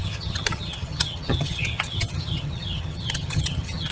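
A bird chirping over and over in short falling chirps, a few a second, with scattered sharp crackles from the wood fire burning under the pot.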